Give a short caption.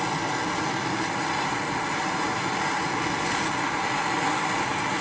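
Gas cartridge torch burning with a steady hiss, its flame heating a steel chainsaw starter return spring to soften it for bending.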